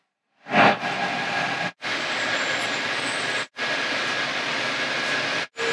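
Steady rushing running noise of a Shinkansen N700-series bullet train at speed, heard in the vestibule by the door, with a faint thin whine in it. A brief louder burst comes about a second in, and the noise drops out for an instant about three times.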